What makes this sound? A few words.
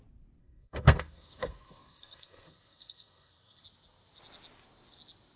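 car boot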